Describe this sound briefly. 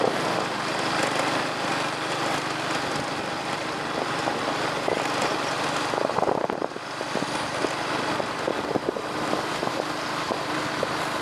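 Bike ridden along a rough concrete lane.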